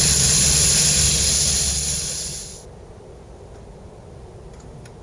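Steam locomotive 18 201 standing with steam hissing loudly over a low rumble; the hiss fades and then cuts off abruptly about three seconds in, leaving a much quieter background with a few faint ticks.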